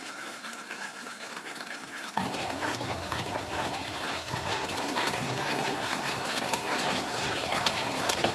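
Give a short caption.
Thick carrot halwa sizzling and bubbling in a metal kadhai while a spatula stirs and scrapes through it, the halwa being cooked down until thick.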